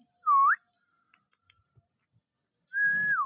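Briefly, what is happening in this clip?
Piping crow giving clear whistled calls: two short wavering whistles.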